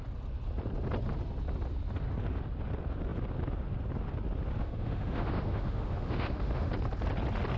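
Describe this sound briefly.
Wind rushing and buffeting over the microphone of a camera on a moving BMW R 1250 GS motorcycle. It makes a steady heavy rumble with frequent short, sharper gusts.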